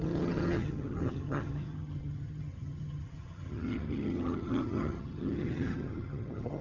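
Road traffic passing close by: two vehicles go past one after another, over a steady low rumble.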